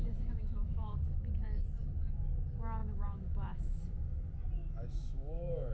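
Loud low rumble of a city bus's engine and road noise heard from inside the cabin, with people talking over it.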